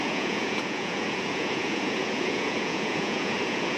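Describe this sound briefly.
Steady rushing of river rapids and falling water, an even roar of white water that holds at one level throughout.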